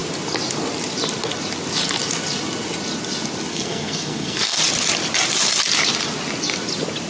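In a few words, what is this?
rustling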